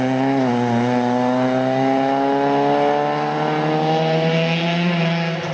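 Rally car's engine pulling hard as the car accelerates away. The pitch dips briefly under a second in, then climbs steadily until the sound fades at the very end.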